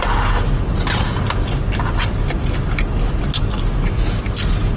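A person chewing a fast-food chicken sandwich and fries, with scattered small clicks and rustles of food and wrapper, over a low steady hum inside a car.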